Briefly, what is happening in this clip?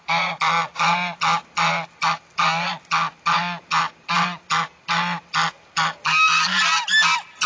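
A flock of four domestic geese honking excitedly.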